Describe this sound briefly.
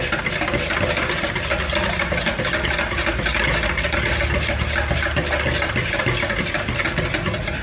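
Wire whisk beating raw eggs by hand in a bowl: a fast, steady, continuous run of light clicks and taps as the whisk strikes the bowl and churns the eggs.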